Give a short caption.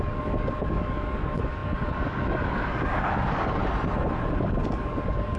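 Wind buffeting the microphone on a moving electric bike, over road and tyre rumble with small knocks from bumps.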